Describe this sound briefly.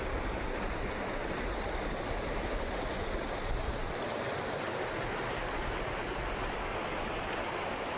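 Mountain brook splashing and rushing steadily, which the hiker takes to be the young Inn near its source.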